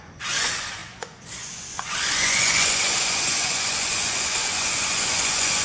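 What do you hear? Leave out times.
Electric drive motors and gearbox of a small remote-control rock-crawler toy car whining as it drives.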